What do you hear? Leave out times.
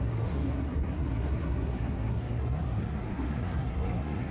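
Steady city street ambience: a low hum of distant traffic.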